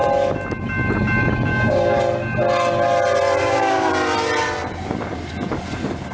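Diesel freight locomotive's multi-chime air horn blowing for a grade crossing: one blast that breaks off about half a second in, then a long blast whose pitch slides down as the lead locomotive passes and ends about four and a half seconds in. Under it the locomotives' engines and the train's wheels rumble, fading toward the end.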